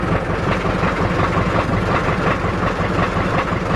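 Motor boat's engine running steadily under way, a low, even throb with no change in speed, heard from on board.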